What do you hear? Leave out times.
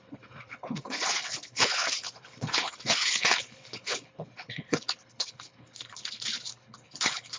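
Foil trading-card pack wrappers crinkling and rustling in irregular bursts as they are gathered up and handled.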